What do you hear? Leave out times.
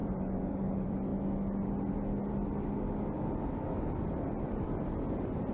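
Honda Civic's D16Z6 1.6-litre SOHC VTEC four-cylinder engine running hard at a steady, high note under load, heard from inside the cabin along with road and wind noise.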